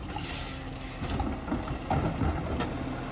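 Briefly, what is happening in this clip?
Diesel engine of a CCC garbage truck with a Labrie Expert automated side loader running.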